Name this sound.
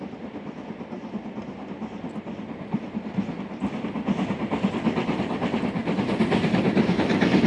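steam locomotive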